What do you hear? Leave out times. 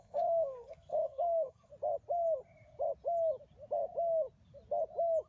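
Spotted dove cooing.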